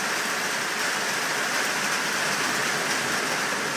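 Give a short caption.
Steady rain hissing during a thunderstorm.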